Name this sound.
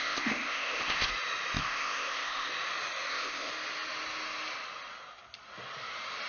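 noise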